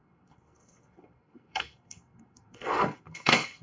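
Plastic shrink-wrap on a hockey card box being handled and torn, crinkling in a few short crackling bursts that start about two seconds in.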